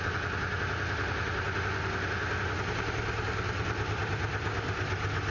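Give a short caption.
Small diesel shunting locomotive's engine running steadily as it moves slowly past with a tank wagon, with an even, fast pulsing beat.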